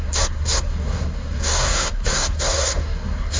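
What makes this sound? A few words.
spray can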